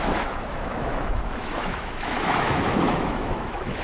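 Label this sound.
waves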